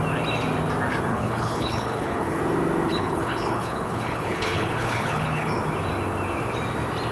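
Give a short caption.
Backyard ambience: birds calling over a low steady hum.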